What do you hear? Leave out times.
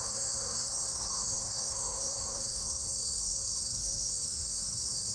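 Hadoa duryi cicada singing.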